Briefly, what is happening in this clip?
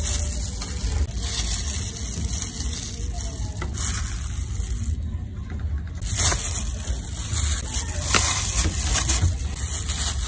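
Gloved hand kneading sliced raw beef in a plastic tub: plastic glove rustling and wet squishing, with a few light knocks against the tub, over a steady high hiss.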